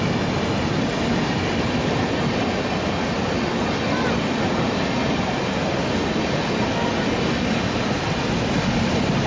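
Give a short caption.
Heavy rain drumming steadily on an umbrella over the rumble of LHB passenger coaches rolling slowly past on the track.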